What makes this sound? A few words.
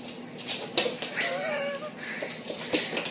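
dog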